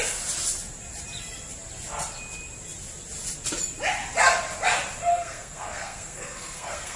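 A dog barking, short single barks repeated irregularly, bunched closest together in the middle of the stretch.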